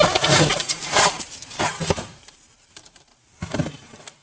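Handling noise as an all-in-one desktop computer is turned around on a table: a few light scrapes and taps in the first two seconds, then near quiet with a couple of faint clicks.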